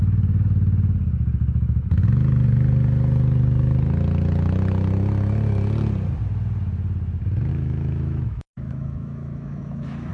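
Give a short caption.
Quad ATV engine running under load, its pitch rising and falling as the throttle opens and eases off, with the splash of the machine driving through shallow water.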